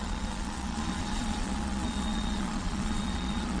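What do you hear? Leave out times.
Diesel engine of a Sany STC750 truck crane running steadily, its pitch shifting a few times as it is throttled.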